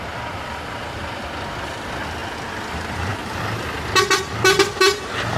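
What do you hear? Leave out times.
Trucks in a parade convoy driving past with engines running.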